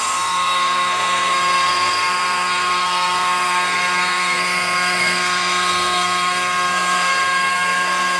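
5-axis CNC wood router spindle running at speed and machining a curved wooden chair back. A steady high whine with several tones sits over the noise of the cut.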